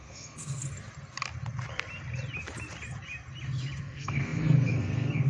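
Goats giving low, throaty calls that grow louder about two-thirds of the way through, with small birds chirping in quick runs.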